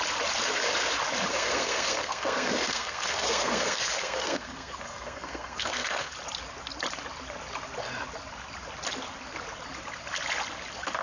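Shallow stream water, at first a loud rush of splashing for about five seconds. Then it turns quieter, with small splashes and sharp clicks as field snails are scooped by hand from the water and dropped into a wicker basket.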